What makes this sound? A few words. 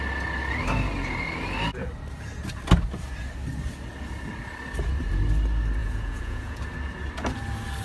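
truck engine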